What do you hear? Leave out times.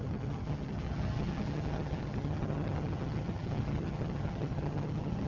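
Quadcopter drone's motors and propellers humming steadily in flight, with wind noise on the onboard camera's microphone.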